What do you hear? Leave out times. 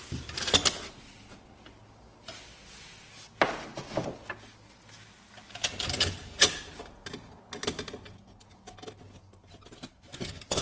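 A pressed-steel Mini Tonka toy cement mixer truck being handled and taken apart by gloved hands: scattered small metallic clicks, knocks and rattles in short clusters.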